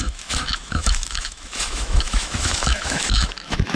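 Dry fallen leaves crunching and rustling in irregular bursts as a person moves through them.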